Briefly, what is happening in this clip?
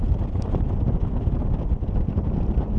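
Heavy wind buffeting the microphone on an open-top Aston Martin DB9 Volante at speed, with the car's V12 engine running underneath.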